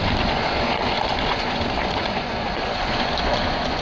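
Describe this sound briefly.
Riding noise from a mountain bike on a dirt trail: wind buffeting the microphone and the tyres rolling, with small scattered clicks and rattles.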